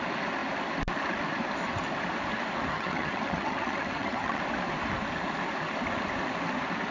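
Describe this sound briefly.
Creek water running steadily at a beaver dam, a continuous rushing.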